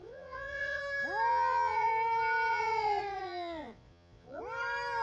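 Cat yowling (caterwauling): two long, drawn-out wails, the second starting near the end and sliding down in pitch, the threatening yowl of a cat squaring off with a rival.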